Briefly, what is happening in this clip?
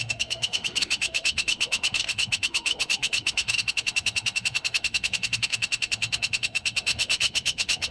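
Walang kecek, a bush cricket (katydid), singing a continuous, rapid pulsed trill with a high, ringing pitch, unbroken throughout.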